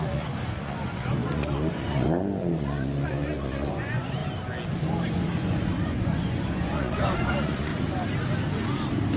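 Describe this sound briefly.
Cars and pickup trucks driving slowly past with their engines running, over the chatter of a crowd.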